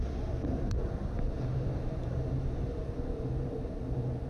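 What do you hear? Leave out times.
City street traffic: vehicle engines running with a steady low rumble and hum.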